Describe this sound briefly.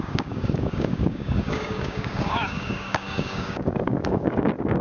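Wind rumbling on a camera's built-in microphone, broken by a few sharp knocks from a basketball bouncing on an outdoor court and hitting the rim during a dunk.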